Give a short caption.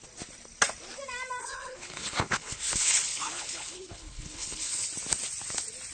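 Leaves and stalks of tall millet rustling and brushing past as people walk through the crop, a steady soft crackling hiss.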